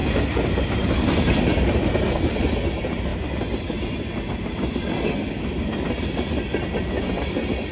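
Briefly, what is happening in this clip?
Freight cars of a BNSF grain train rolling past at close range: a steady, loud rumble of steel wheels on the rails.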